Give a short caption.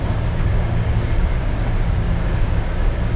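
Steady flight-deck noise of a Boeing 747 in its climb after take-off: a rushing airflow hiss over a low engine hum, without change.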